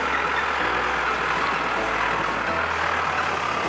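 Massey Ferguson tractor engine running steadily while its front loader handles a wrapped silage bale.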